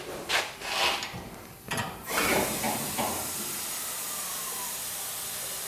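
A few footsteps on a concrete floor, then a steady hiss of compressed air filling the truck's airbag suspension as the body rises, lasting about four seconds and cutting off sharply.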